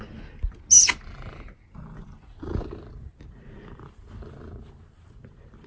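Domestic cat purring faintly while being stroked. About a second in there is a single brief, sharp noise, the loudest moment, and a smaller soft bump near three seconds.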